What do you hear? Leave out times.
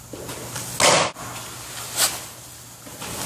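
Baseball pitches popping into a catcher's mitt.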